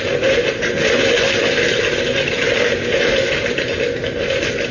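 Aluminium foil crinkling and crackling in irregular strokes as hands fold and press it tight around a packet of ribs.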